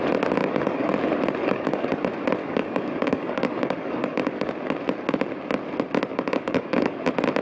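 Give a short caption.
Aerial fireworks bursting in quick succession.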